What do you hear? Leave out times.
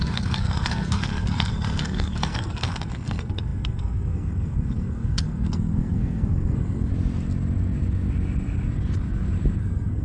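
Low, steady engine drone of a motor vehicle, its pitch sliding down in places.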